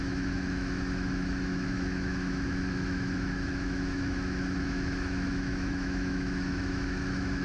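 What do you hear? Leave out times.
Light propeller aircraft in cruise flight: its engine and propeller drone steadily and loudly.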